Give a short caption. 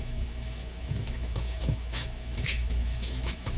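Hands working Play-Doh with a plastic rolling pin on a tabletop: scattered sharp clicks and taps of the plastic roller and fingers on the table.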